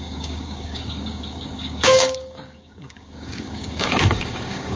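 A single sharp air rifle shot about two seconds in, with a brief metallic ring that dies away within half a second. About two seconds later comes a second, quieter burst of noise.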